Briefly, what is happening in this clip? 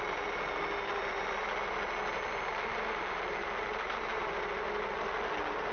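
Dense, steady noise drone from an experimental sound piece, with a held high tone and a lower hum inside it.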